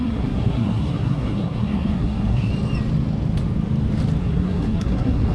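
Street traffic: a small engine runs steadily close by, making a continuous low drone, and a car approaches.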